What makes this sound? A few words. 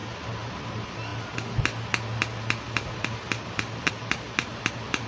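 fingernail tapping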